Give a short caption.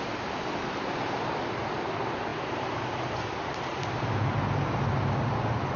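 Street traffic noise.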